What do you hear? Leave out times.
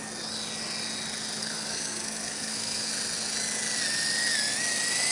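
Small Silverlit remote-control toy helicopter hovering low, its electric motors and rotors giving a steady whine that wavers slightly in pitch.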